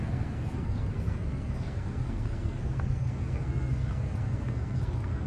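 Small-town street ambience: a steady low rumble of traffic, with faint, irregular light clicks scattered through it.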